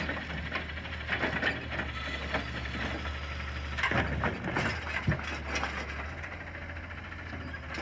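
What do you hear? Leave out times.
Automated side-loader garbage truck running steadily while its arm lifts and tips trash carts into the hopper, with repeated clanks and rattles of the carts and falling trash.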